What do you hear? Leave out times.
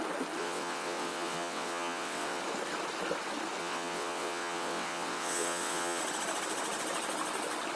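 Thin waterfall trickling and splashing down a rock face: a steady rush of falling water.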